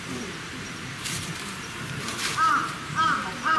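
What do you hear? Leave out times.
A bird calling.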